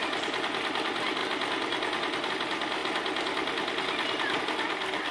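Electric household sewing machine running steadily at speed, its needle stitching through thick woven cotton cord in a fast, even run of strokes.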